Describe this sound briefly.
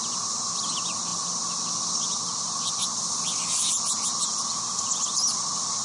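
Steady chorus of crickets and other insects.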